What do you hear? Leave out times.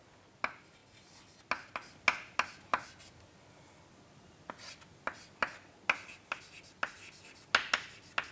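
Chalk writing on a chalkboard: irregular sharp taps and short scratches as letters and symbols are stroked out, in clusters with brief pauses between them.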